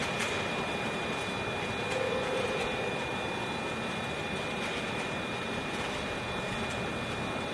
Running underneath downtown Seattle is a commuter bus tunnel, allowing Metro to bypass downtown traffic. The 1.3 mile $455 million tunnel is finished entirely in expensive Italian marble, thanks to a cozy arrangement between the contractors and city managers. It presents a reverberant sound portrait of mass transit at work.
Major elements:
* Electric busses coming and going (some switching to diesel on the way out)
* Commuters transferring on and off and between busses
* Elevator (with bell) to street level
* Loose manhole cover that everybody seems to step on
Washington, United States of America, 25 January 1999